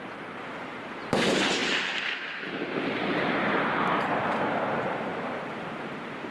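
A single hunting rifle shot at a black bear: one sharp, very loud crack about one and a half seconds in, dying away over about a second, then a softer rumble that swells and fades over the next few seconds.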